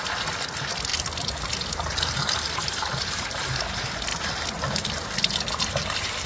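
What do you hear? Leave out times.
Spring water trickling and splashing steadily from a hose among rocks, a continuous light patter of running and dripping water.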